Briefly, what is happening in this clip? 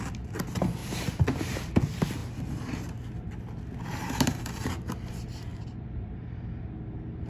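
Fingers scratching, rubbing and lightly knocking on a cardboard shipping box and its paper label, picking at the packing tape: irregular scrapes and small taps.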